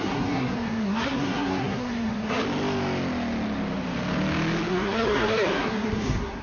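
Motorcycle engine revved in three quick throttle blips, then a longer, slower rise and fall in revs, easing off about six seconds in.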